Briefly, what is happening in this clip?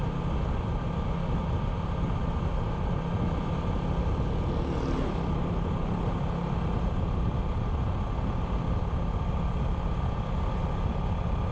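A 97cc motorbike's engine running at a steady pitch under way, with a low road rumble under it.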